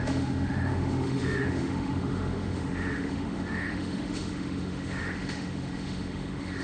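Short animal calls, about seven of them, each brief and irregularly spaced, over a steady low hum.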